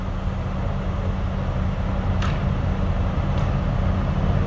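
Steady low drone of fire engines running at the scene, a constant hum over a rumbling noise, with a brief sharp tick about halfway through.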